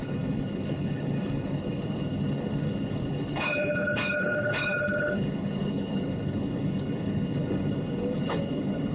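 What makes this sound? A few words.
tram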